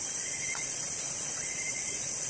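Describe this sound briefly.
Steady high-pitched drone of forest insects.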